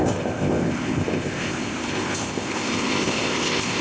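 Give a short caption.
A diesel-hauled passenger train passes close along a station platform.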